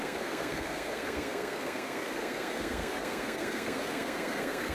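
Steady rushing of the Tutqun, a mountain river, flowing through the gorge.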